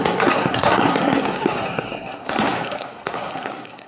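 Fireworks display: aerial shells bursting in a fairly faint series of irregular sharp cracks over a crackling fizz, thinning out and dying away near the end.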